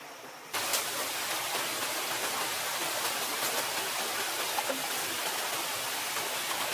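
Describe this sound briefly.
A small rocky forest stream and waterfall rushing steadily. The level jumps up and down abruptly a few times.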